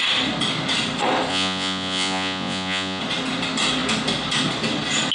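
Scattered knocks and clicks of household handling and movement, with one short high squeak a little over four and a half seconds in.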